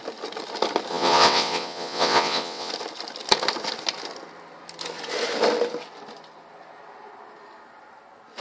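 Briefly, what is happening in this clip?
Frosted Mini-Wheats biscuits pouring from the box into a bowl.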